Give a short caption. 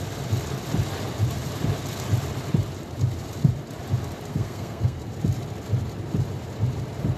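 Heavy squall-line rain beating on a car's windscreen and bodywork, heard from inside the car as a steady rush.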